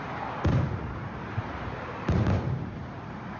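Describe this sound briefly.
Aerial firework shells bursting overhead: about a dozen sharp booms at uneven intervals, some in quick pairs, with a steady background noise between them.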